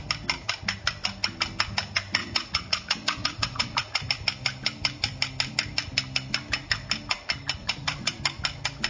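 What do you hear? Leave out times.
A fork beating eggs in a ceramic bowl.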